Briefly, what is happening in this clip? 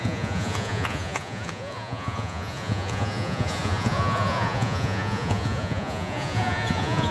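Live youth basketball game in a gym: a basketball dribbling on the hardwood, with players and spectators calling out in the echoing hall. Brief high-pitched squeaks come several times.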